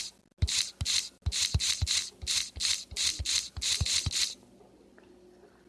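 A quick run of rubbing or brushing strokes, about three a second, each starting with a faint knock, that stops about four and a half seconds in.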